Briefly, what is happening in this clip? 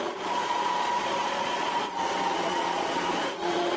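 An electric power tool cutting or shaping wood.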